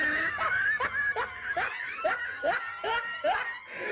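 High-pitched laughter in a quick run of short rising whoops, about three a second.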